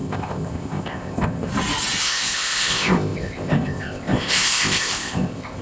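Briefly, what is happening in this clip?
Ivatt Class 2MT 2-6-2 tank locomotive 41298 pulling away slowly under steam.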